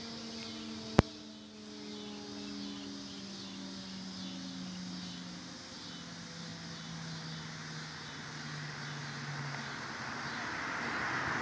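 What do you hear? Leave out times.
Federal Signal 2001-SRN electromechanical warning siren winding down after a severe thunderstorm warning sounding.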